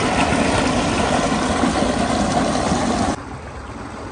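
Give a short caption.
Water running and splashing along a narrow earthen irrigation channel.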